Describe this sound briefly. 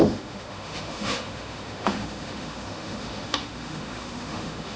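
Wooden spoon stirring braised cabbage and potatoes in a stone-coated frying pan: about six short knocks and scrapes of the spoon against the pan.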